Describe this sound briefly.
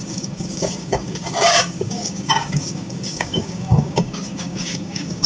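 Kitchen handling noises as a cheese-topped flatbread is laid on an electric pizza maker's hot plate and its lid is shut: scattered light taps and knocks over a low steady hum.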